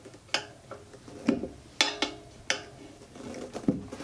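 Metal tire irons clinking against a spoked motorcycle wheel rim as the tire bead is levered on: a handful of separate sharp metallic clinks, some with a short ring.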